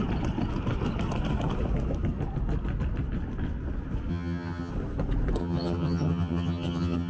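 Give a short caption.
Road traffic: cars driving past close by, rising and fading, over a steady low rumble, with a run of light clicks that fit footsteps on pavement.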